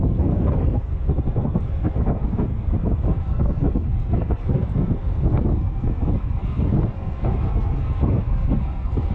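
Wind buffeting a camera microphone on a road bike moving at about 30 to 35 km/h, a steady rough rushing that is heaviest in the low end and flutters constantly.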